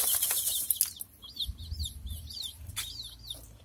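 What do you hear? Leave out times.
Chicks cheeping constantly in a high chatter while a dust-bathing hen gives short low clucks now and then, in two clusters.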